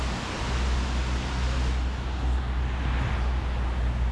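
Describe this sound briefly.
Wind rushing over the microphone of a camera on a moving bicycle: a steady, loud rush over a deep rumble.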